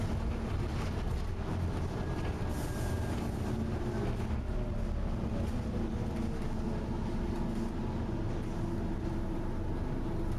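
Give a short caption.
Inside a Scania OmniCity single-deck bus on the move: a steady engine and road rumble, the engine note rising and falling.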